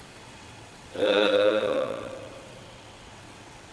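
A man's voice through a microphone: one held, steady-pitched phrase about a second in, lasting about a second, with quiet pauses on either side.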